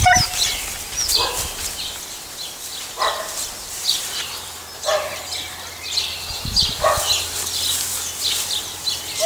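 A dog giving short single barks, about six of them spaced a second and a half to two seconds apart, with low rumbling bumps near the start and about six and a half seconds in.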